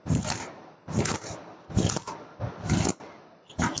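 A towel swatted against long wet hair in a steady rhythm, about one stroke a second; five short, sharp strokes, each a damp slap of cloth on hair.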